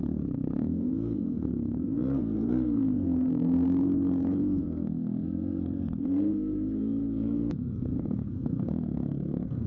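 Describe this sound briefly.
Pitster Pro LXR250f dirt bike's 250cc four-stroke single-cylinder engine heard close up while being ridden hard. The engine note climbs and drops over and over as the throttle is worked, with rough rattling and clatter over it.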